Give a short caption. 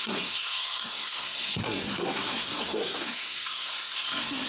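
Kitchen tap running into a metal pot of diced pumpkin in a stainless steel sink, with hands stirring the cubes under the stream to rinse off the ash lye.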